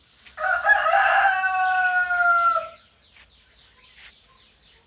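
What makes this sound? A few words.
rooster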